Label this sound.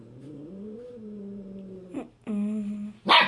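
dog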